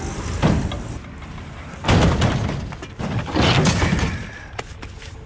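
A tall, narrow water heater tank being loaded into a pickup truck bed. A knock comes about half a second in, then two longer, loud metal clatters as the tank goes onto the bed, and a few light clicks near the end.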